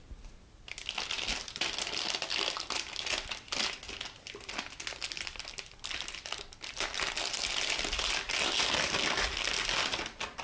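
Plastic anti-static bag crinkling and rustling as a 3.5-inch hard drive is handled and slid out of it: a continuous crackle that runs for most of ten seconds and dies away near the end.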